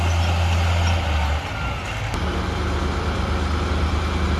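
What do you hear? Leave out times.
Heavy diesel earthmoving machinery running, a deep steady engine hum that changes pitch and level a few times as the load changes.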